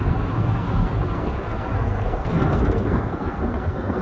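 Wind rushing over the microphone of a camera filming from a moving vehicle, with a low, steady rumble of the vehicle underneath. The wind surges louder a little past halfway.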